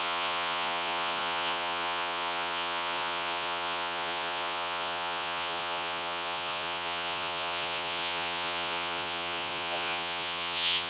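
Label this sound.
truck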